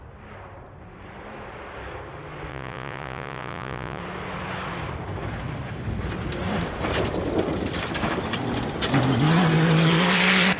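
A cross-country rally vehicle approaching at speed, its engine and gravel-tyre noise growing steadily louder. The engine note breaks off briefly about ten and a half seconds in, then carries on.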